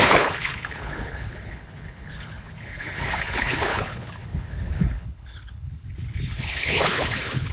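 Dog wading in shallow lake water, splashing in three swells of a second or so each, over a steady low wind rumble on the microphone.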